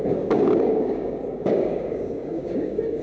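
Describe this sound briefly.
Padel rally: the ball struck by padel rackets and bouncing off the court and walls, about six sharp hits at uneven intervals.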